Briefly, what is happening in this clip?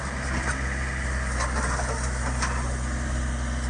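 Hyundai Robex 55-7A mini excavator's diesel engine running steadily while the machine digs and swings its bucket, with a few short metallic knocks from the working machine.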